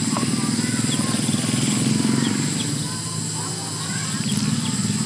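Grassy-field ambience: a steady high insect buzz and a low, fast-pulsing drone throughout, with scattered short bird chirps. A single sharp click comes just after the start.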